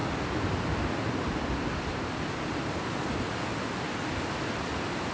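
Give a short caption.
Steady wash of sea surf on the beach, mixed with wind rumbling on the microphone.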